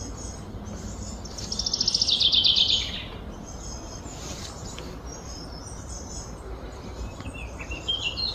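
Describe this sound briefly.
Outdoor ambience of birds and insects: scattered high chirps.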